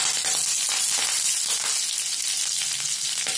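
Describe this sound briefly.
Fresh curry leaves hitting hot oil in a frying pan: a loud sizzle that starts suddenly as they go in and carries on steadily, with sharp pops and crackles scattered through it as the moisture in the leaves spatters.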